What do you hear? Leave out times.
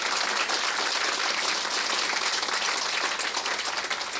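Audience applauding.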